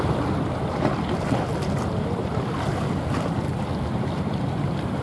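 Steady low rumble and water wash of a small coastal container ship passing close by, with wind on the microphone.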